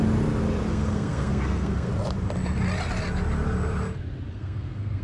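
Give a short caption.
Electric motor and gear drive of an Injora four-wheel-steering RC rock crawler running, the whine rising and falling with the throttle as it crawls over concrete steps, with a few short knocks of tyres and chassis on the concrete.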